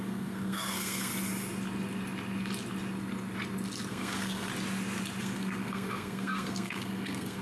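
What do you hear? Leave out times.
Knife and fork clinking and scraping on a plate as food is cut, in scattered short clicks and scrapes, with a steady low hum underneath.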